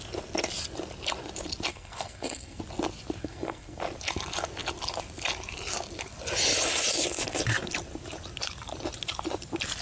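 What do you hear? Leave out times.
A person biting and chewing crisp lettuce leaves with grilled pig head, faint and close, made up of many short sharp crunches.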